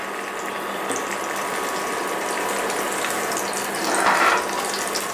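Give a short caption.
Oil sizzling steadily around stuffed banana pieces frying in a shallow pan.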